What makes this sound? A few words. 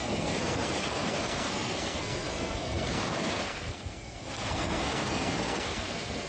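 waves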